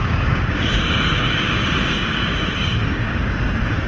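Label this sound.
wind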